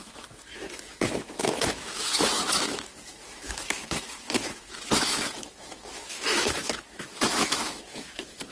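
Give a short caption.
Large mustard-green leaves being snapped off and handled.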